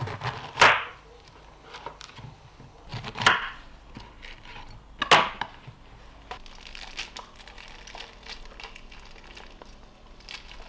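A chef's knife cutting through whole pomegranates on a wooden cutting board: three loud sharp cuts a couple of seconds apart. After that come softer crackling and wet squishing as the fruit is pulled apart and the seeds are squeezed by hand.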